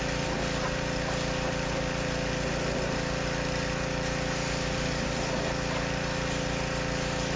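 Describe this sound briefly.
Pressure washer's engine running steadily under the hiss of the water jet.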